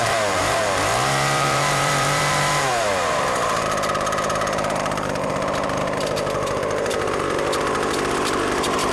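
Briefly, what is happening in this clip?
Vintage Solo 645 hobby chainsaw's 67 cc two-stroke engine pull-started.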